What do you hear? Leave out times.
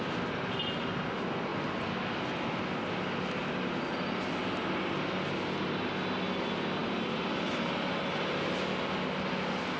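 Steady city street noise: traffic running by, with a constant low hum underneath.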